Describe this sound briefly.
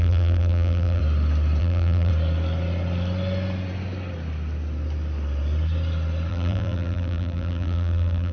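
Land Rover diesel engine working hard under load as the off-roader climbs a muddy hill track, its revs rising and falling.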